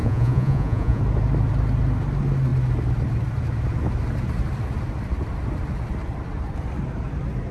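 Car interior road noise while driving: a steady low engine drone with tyre and wind noise.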